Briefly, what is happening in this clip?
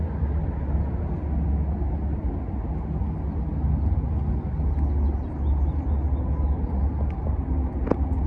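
Steady low drone of distant highway traffic, with faint bird chirps a couple of times.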